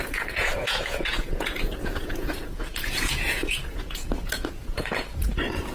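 Mouth sounds of eating beef bone marrow: wet chewing and smacking in many short, sharp clicks, along with a metal spoon scraping marrow out of the bone.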